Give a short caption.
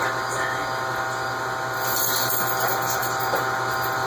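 Steady electrical hum with a faint buzz in a quiet room.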